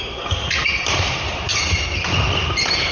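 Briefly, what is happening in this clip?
Badminton doubles rally: sharp racket hits on the shuttlecock at irregular intervals, with short high-pitched shoe squeaks on the court floor between them.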